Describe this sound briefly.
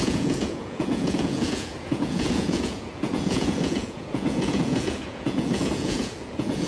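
Wheels of a container freight train hauled by an EH500 electric locomotive, clattering over rail joints at speed.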